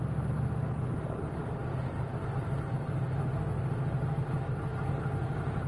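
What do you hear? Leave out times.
Motorcycle engine running steadily under way, with road and traffic noise.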